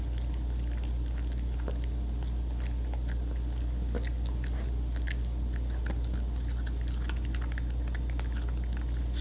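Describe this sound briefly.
A puppy chewing a small piece of food: soft, irregular crunches and little clicks of its teeth, over a low steady hum.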